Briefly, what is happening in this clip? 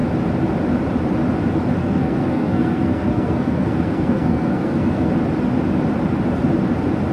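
Airliner cabin noise in flight: the even, steady drone of the engines and rushing air, deepest and strongest in the low range, with no change throughout.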